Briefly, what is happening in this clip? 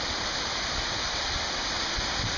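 Warren Falls, a tall waterfall on Warren Creek running high after weeks of heavy rain, pouring steadily with an even rushing hiss.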